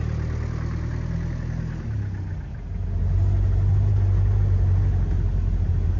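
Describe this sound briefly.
Engine of an old open-backed 4x4 utility vehicle idling.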